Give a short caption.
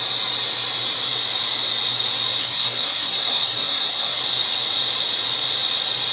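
Large metal lathe running and taking the final cut on a rough-cast piston for a 1912 Rumely 15-30: a steady machining noise with a low hum and a high whine.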